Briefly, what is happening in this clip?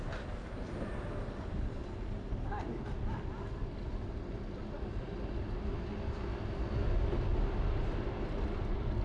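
Wind rushing over a GoPro microphone and bicycle tyres rolling on asphalt during a street ride, with indistinct voices of passersby.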